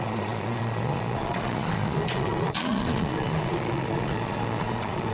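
Hands working on wiring under a truck's frame: a couple of sharp clicks and then one louder knock with a short ring, a little under three seconds in, over a steady low hum.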